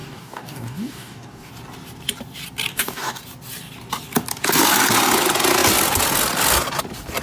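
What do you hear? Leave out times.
Cardboard scraping and rubbing as an inner cardboard box is slid out of its outer packaging box: a few soft handling taps.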